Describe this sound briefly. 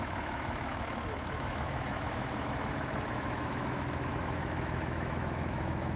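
A heavy vehicle engine idling steadily.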